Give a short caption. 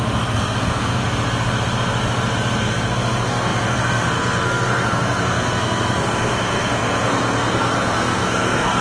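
Heavy diesel engines of farm tractors towing a loaded truck out of the mud.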